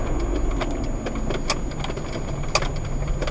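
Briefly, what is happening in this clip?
Car engine and road noise heard inside the cabin while driving, the engine note rising several times as the car accelerates, with scattered light clicks and rattles.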